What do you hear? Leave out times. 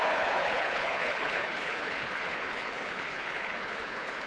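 Audience applauding a graduate across the stage.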